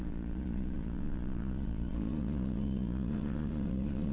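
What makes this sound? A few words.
motorcycle engine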